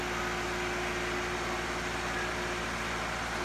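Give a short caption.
Running machinery: a steady, unchanging drone with a constant hum.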